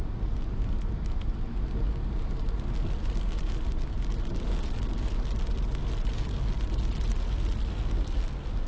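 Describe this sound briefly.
Steady low rumble of a car driving, road and engine noise, with scattered faint ticks.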